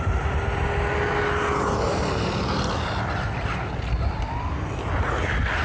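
Two RC cars, a Mattel Cybertruck and a General Lee, racing on asphalt. Their motor whine and tyre noise swell to a peak about one and a half seconds in, fade, then build again near the end as the cars come close, over a low rumble.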